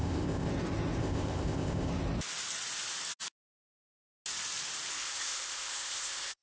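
Road and engine noise of a car driving at speed, then an abrupt switch to the steady hiss of heavy rain pouring onto a street. The rain cuts out completely for about a second near the middle, and briefly again near the end.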